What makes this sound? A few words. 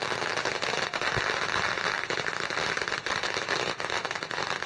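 firecrackers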